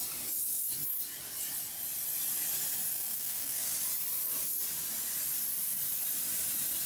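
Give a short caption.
Compressed-air hiss of a gravity-feed paint spray gun spraying paint: several short trigger pulls with gaps between them.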